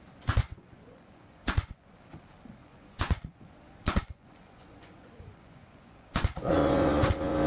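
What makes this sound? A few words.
nail gun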